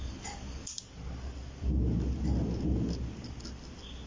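Ballpoint pen drawing on paper: faint scratchy strokes and light clicks, with one sharper click about a second in. From about two to three seconds in comes a louder low rumble of the hand and paper moving on the desk.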